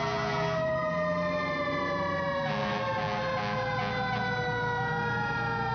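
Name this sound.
siren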